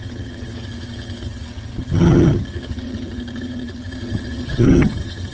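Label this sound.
audio amplifier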